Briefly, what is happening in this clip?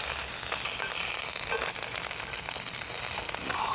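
Whole brown trout frying in olive oil in a hot cast-iron pan, sizzling steadily.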